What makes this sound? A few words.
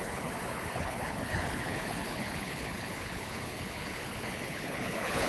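ocean waves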